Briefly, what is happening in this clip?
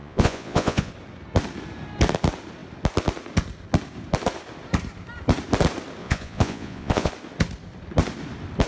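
A 49-shot, 2-inch consumer firework cake firing volleys of five shells.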